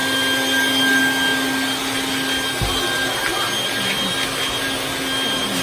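Vacuum cleaner running steadily with a constant whine over its rush of air, used to pull grit out of alpaca fleece before shearing.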